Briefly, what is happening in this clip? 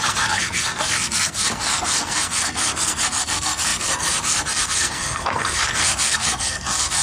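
Steel-wool scouring pad scrubbing a metal telescope tube in soapy water: rapid, steady rubbing strokes.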